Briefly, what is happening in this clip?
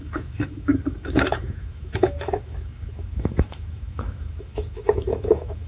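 Oil filter housing cap on a Ford 2.7L turbo engine being unscrewed by hand and lifted out with its cartridge filter: faint scattered clicks, scrapes and rubbing.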